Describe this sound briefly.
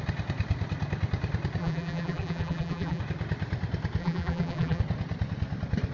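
Engine-driven rice threshing machine running steadily under load as rice sheaves are fed into it, its small engine chugging with a rapid, even beat.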